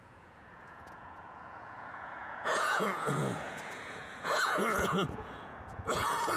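A man coughing hard in three fits, about two and a half, four and a half and six seconds in, with a sharp click near the end.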